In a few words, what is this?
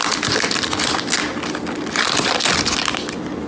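card pack wrapper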